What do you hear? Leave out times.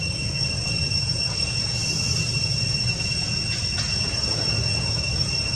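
Steady high-pitched insect buzzing, held at two even pitches without a break, over a constant low rumble.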